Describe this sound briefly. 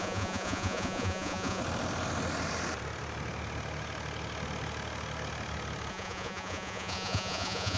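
Fiat 480 tractor's diesel engine running steadily, driving a wheat thresher, with the thresher's continuous running noise over the engine.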